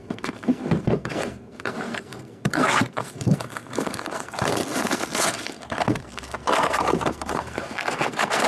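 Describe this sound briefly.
Plastic shrink wrap crinkling and tearing as a trading card box is unwrapped.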